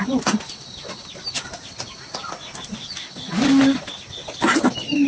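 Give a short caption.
Wood fire crackling with scattered sharp pops.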